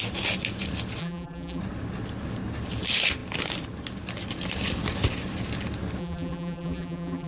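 A chocolate bar wrapper being torn open and crinkled in a few short rustles, the loudest about three seconds in, over a steady low hum.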